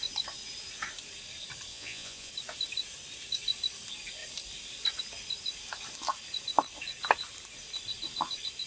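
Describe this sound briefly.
Cooking utensils clicking, knocking and scraping against a pot and plate, in scattered strokes.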